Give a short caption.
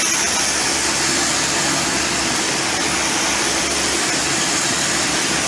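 Kärcher electric pressure washer running steadily, its motor and pump humming under the hiss of the high-pressure water jet blasting dirt off a concrete wall.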